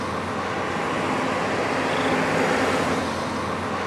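Steady, even rushing background noise with a faint low hum underneath.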